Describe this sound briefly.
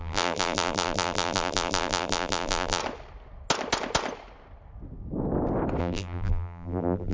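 Steyr M9-A2 pistol fired again and again.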